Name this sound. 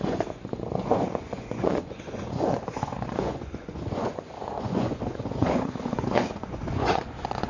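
footsteps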